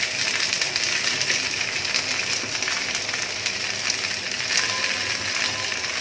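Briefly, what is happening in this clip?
Potato-masala-coated bread slices frying potato-side down on a lightly oiled tawa over a low flame: a steady, gentle sizzle with fine crackles as the slices are laid in one after another.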